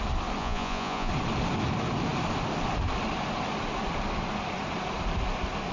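Road noise from a car driving along, a steady hiss with an uneven low rumble of wind buffeting underneath.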